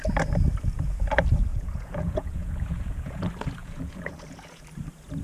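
Strong wind buffeting the microphone, with water slapping and splashing by a small boat and irregular sharp splashes from a hooked black bass thrashing at the surface.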